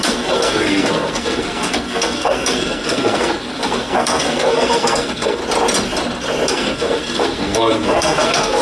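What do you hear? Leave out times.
A small battery-powered drive turning a weighted rotating arm at full speed, about 60 RPM, giving a continuous ratcheting, gear-like mechanical clatter with small repeated clicks.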